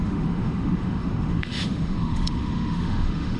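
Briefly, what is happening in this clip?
Steady low rumble inside a moving trolleybus.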